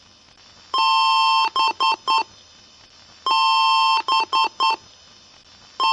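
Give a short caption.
Computer BIOS beeps in a PC-speaker style.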